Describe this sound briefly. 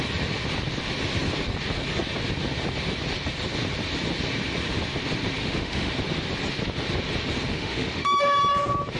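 Express train running at speed, heard from an open coach door: a steady rush of wind and wheel noise on the rails.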